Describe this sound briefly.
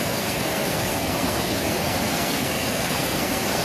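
Mountain river rushing over rocks and rapids: a steady, even wash of white water.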